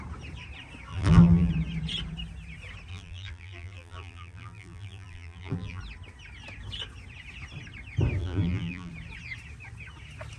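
A flock of chickens: many short, high falling cheeps from young chicks, with hens clucking. Two dull thuds, one about a second in and another about eight seconds in, and a single sharp tap around five and a half seconds in.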